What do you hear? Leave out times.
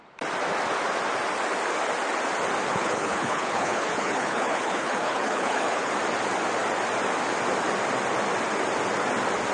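Mountain stream rushing over rocks in small rapids: a steady, loud rush of water.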